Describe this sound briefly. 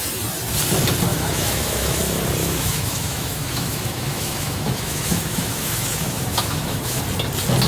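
Morning glory (water spinach) stir-frying in a hot wok: a steady sizzle, with the metal ladle clanking and scraping against the wok now and then as the greens are tossed.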